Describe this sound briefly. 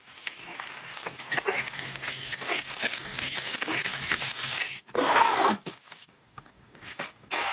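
A handheld fruit and vegetable washer hums steadily in a colander of water.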